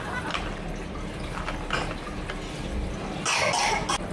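A person sniffing hard at an open plastic food container: a quick run of sniffs about three and a half seconds in, after a few light handling clicks.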